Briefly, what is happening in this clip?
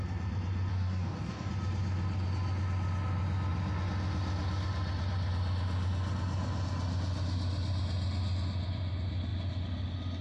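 Norfolk Southern diesel locomotives on an empty coal train approaching and passing with a steady engine drone.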